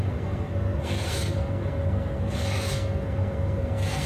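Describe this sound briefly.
Electric commuter train running: a steady low rumble with a constant whine.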